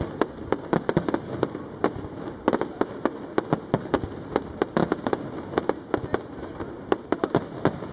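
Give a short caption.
Aerial fireworks display (castillo).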